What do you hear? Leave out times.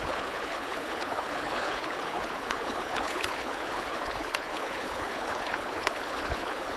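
Steady rushing of a shallow river flowing over rocks.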